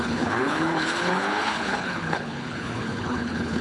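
Cars' engines revving hard at a drag-strip start line, with one engine's pitch rising and falling about a second in over loud, dense engine and exhaust noise.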